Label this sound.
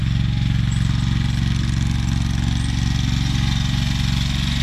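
garden tractor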